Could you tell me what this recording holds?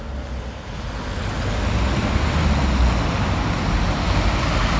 Soundscapes > Urban
A bus passing the recorder in a roundabout. The sound of the bus engine can be heard in the recording. Recorded on a Samsung Galaxy A54 5G. The recording was made during a windy and rainy afternoon in Tampere.